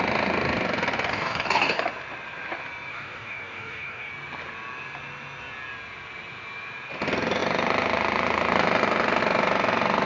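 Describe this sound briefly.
Handheld demolition hammer (jackhammer) breaking up old concrete and brick foundation masonry. It runs in spells.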